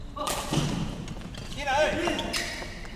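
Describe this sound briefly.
Badminton doubles rally in a sports hall: repeated sharp racket strikes on the shuttlecock and short high squeaks of court shoes on the wooden floor.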